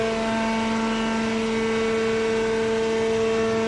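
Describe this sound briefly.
Hydraulic baler's electric motor and hydraulic pump running, a steady loud hum with a whine above it that wavers slightly.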